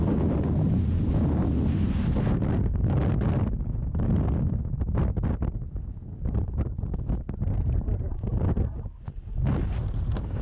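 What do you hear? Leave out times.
Loud wind rushing over a skydiver's camera microphone during the jump, buffeting unevenly with a few brief dips.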